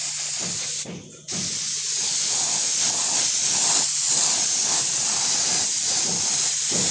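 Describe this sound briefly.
Epoxy primer spraying in a steady hiss.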